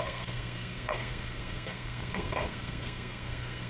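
Onions and garlic sizzling in olive oil in a stainless steel skillet, with four or so sharp pops and taps over the steady hiss. A little water left in the pan is making the hot oil spit.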